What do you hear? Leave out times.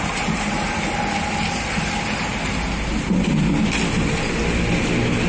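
Diesel engine of a coach bus running as the bus moves slowly past, a steady low rumble over a hiss.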